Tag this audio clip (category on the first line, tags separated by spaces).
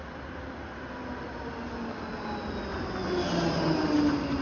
Soundscapes > Urban
streetcar tram transport